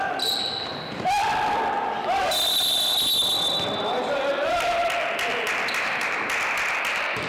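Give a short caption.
Live basketball in an echoing gymnasium: the ball bouncing on the hardwood court, with a few short high squeaks and players' voices calling out.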